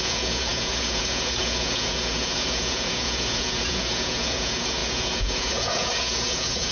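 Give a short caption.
Chopped bacon sizzling steadily as it renders in a stainless steel pot.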